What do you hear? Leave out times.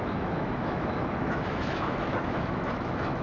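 Steady low rumbling noise of an open-air dog run, even throughout, with a few faint light ticks over it.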